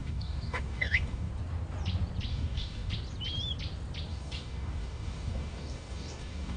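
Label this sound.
bird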